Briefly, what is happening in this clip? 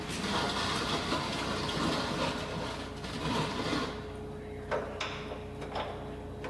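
Workshop handling noises: knocks and clatters as a coolant tube and a plastic bucket are handled, over a steady hum.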